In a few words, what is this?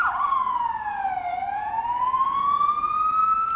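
siren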